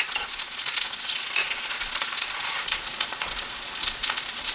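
Egg-battered hairtail fillets frying in oil in a pan on low heat: a steady sizzle with scattered crackles and pops, the sharpest about one and a half seconds in.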